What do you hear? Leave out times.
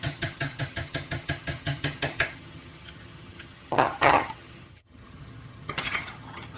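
A small hammer tapping a steel pin into the tool's housing.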